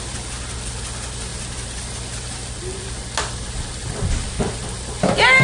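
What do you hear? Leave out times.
Cauliflower rice frying in a skillet, a steady low sizzle.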